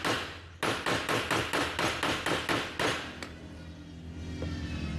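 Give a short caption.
Hammer striking a special tool to knock loose the very tight nut of the radiator fan clutch on a Toyota Vigo: four sharp blows, a short pause.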